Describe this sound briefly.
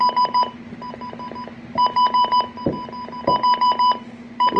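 Midland WR-300 weather radio's alert siren sounding in its siren test.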